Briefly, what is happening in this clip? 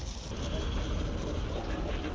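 Water jet from a garden-hose spray nozzle hissing and spattering against a muddy mountain bike as it is washed down.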